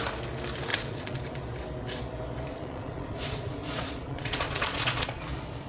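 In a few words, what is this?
plastic bag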